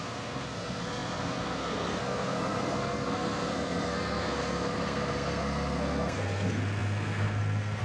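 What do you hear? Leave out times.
Diesel semi trucks running under load as they pull away and drive past.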